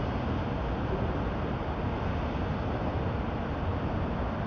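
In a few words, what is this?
road traffic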